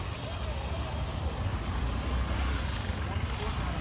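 Busy street noise: a steady low rumble of nearby cars and scooters, with faint chatter from the crowd around.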